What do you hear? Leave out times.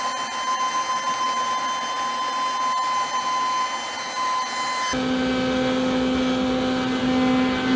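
Wet/dry shop vacuum running with a steady high whine while sucking water off the flooded floor at the base of a gas water heater through a narrow hose.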